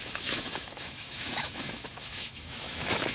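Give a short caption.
Nylon sleeping bag and tent fabric rustling and scraping irregularly as a person shifts and settles in.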